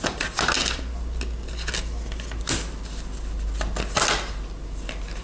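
Tarot cards being handled and laid down on a wooden table, with a few sharp card snaps and slaps: a quick cluster just under a second in, then single ones near 3 s and just past 4 s. A low steady hum runs underneath.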